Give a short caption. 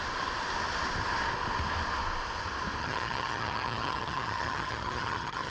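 Whitewater rapids rushing steadily, with wind buffeting the microphone.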